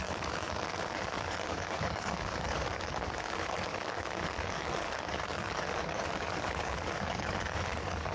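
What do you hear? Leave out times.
Steady rain falling, a dense, even hiss of drops.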